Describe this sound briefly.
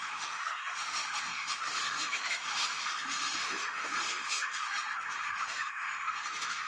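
Manual litter raking machine pushed through broiler-shed litter, its frame and tines scraping and clattering over the clumped bedding, with a flock of chickens calling steadily behind it.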